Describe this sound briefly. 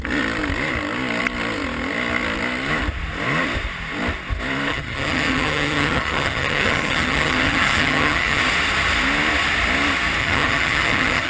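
Dirt bike engine running hard at speed, its revs rising and falling.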